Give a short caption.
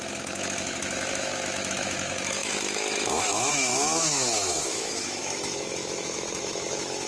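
Tanaka ECV-5501 two-stroke chainsaw pull-started and catching at once.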